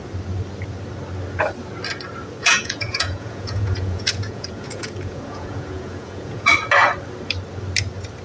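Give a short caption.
Small plastic toy-train parts being handled: irregular clicks and taps as the wheel bogie and coupler pieces are fitted together and set down on a table, over a faint steady low hum.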